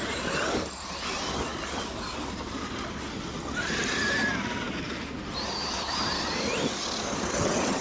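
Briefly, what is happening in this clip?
Brushless electric motors of large-scale RC off-road trucks whining up and down in pitch as they accelerate and slow, over a constant rush of tyre and driveline noise. The whine drops away briefly a few times.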